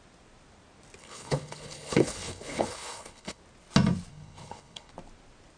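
Plastic wrapping crinkling and rustling as a wrapped stainless-steel thermal carafe is slid out of a filter coffee machine, with several sharp knocks of the carafe against the machine. The loudest knock comes about three and a half seconds in, followed by a couple of light ticks.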